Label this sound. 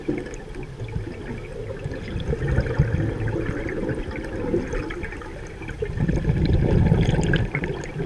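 scuba bubbles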